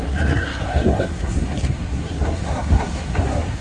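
Indistinct talk over a steady low rumble.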